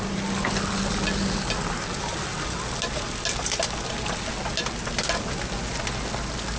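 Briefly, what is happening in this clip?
Chrysanthemum-bread (gukhwappang) batter sizzling in a hot griddle mold, with sharp, irregular clicks and taps of a metal pick scraping and turning the cakes against the metal.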